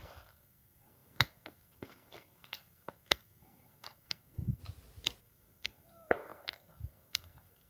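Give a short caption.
Hand pruning shears snipping quince branches: a dozen or so sharp snips and clicks at irregular spacing, with brief rustling of branches in between.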